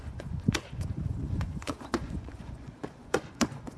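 Open hands slapping a leather Gaelic football in quick, irregular strikes, about seven of them, with the two sharpest near the end. Each slap is a tackle stroke knocking at the ball as it is moved about.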